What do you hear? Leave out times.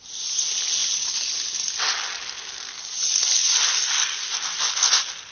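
Hundreds of small round firework stars rolling around a cardboard tray as it is swirled by hand, a steady rushing rattle that comes in two swells, with a few clicks just before it starts.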